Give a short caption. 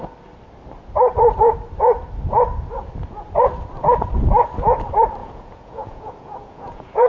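Boar-hunting dogs barking in quick runs of several barks, again and again, from the scrub.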